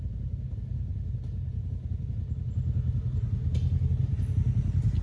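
Polaris RZR side-by-side running at low revs with a steady low rumble as it backs down a steep rut, growing slightly louder toward the end.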